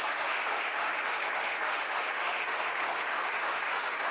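Audience in a council chamber applauding steadily. It breaks out suddenly and keeps a constant level throughout.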